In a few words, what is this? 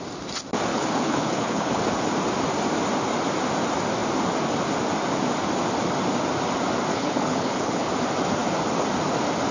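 river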